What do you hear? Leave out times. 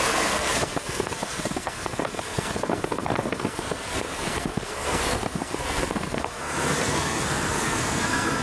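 Car driving on a wet road: a steady rush of tyre and wind noise.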